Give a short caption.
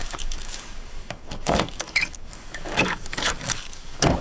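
Car keys jangling and clicking against a car door lock.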